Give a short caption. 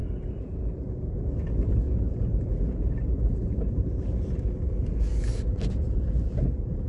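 Car driving along a road, heard from inside the car: a steady low rumble of engine and tyre noise.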